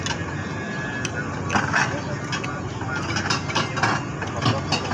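Metal fork clinking and scraping against a ceramic bowl of instant noodles while someone chews, in scattered sharp clicks with the loudest about two seconds in. Underneath runs a steady low background hum.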